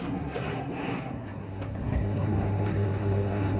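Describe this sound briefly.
Oven door being opened and a metal tart pan set onto the wire oven rack.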